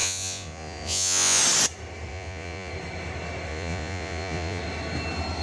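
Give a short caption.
Several WDG4 diesel-electric locomotives hauling a goods train slowly past: a steady low engine drone with wheel and rail noise, growing louder as the locomotives come close and easing off afterwards.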